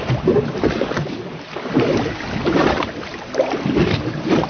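Small waves slapping irregularly against the hull of a small fishing boat at sea, with wind buffeting the microphone.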